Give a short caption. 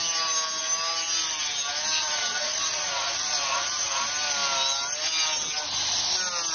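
A few light knocks as the blade is set on the bench.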